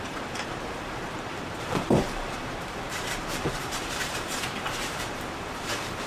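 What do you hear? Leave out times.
Hand work on a fat bike's rear wheel.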